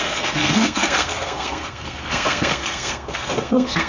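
A cloth in gloved hands rubbing and wiping a freshly oil-quenched knife blade that is still warm, in uneven scrubbing strokes. Two sharp knocks come near the end.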